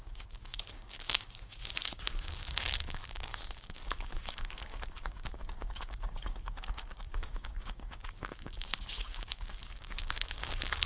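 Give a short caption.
Chewing and crunching of a crispy-coated fried burger, with irregular crisp crackles as the coating breaks between the teeth.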